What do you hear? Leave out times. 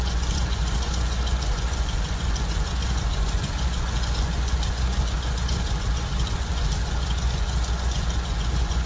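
Two air-cooled flat-four engines idling together: a 1720cc Porsche 912 engine and a 1488cc VW 36hp engine with Okrasa-style heads and dual Weber 40 IDF carburettors. A steady idle with no revving.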